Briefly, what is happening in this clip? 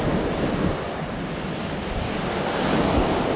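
Small ocean waves breaking and washing up a sandy beach.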